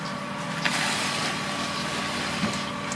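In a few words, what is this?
machine hum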